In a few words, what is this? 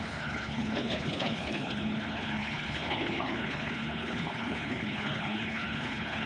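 excavator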